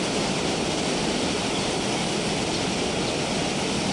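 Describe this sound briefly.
Steady rushing of water spilling over a weir on a full irrigation canal, heard in several short clips separated by brief silent cuts.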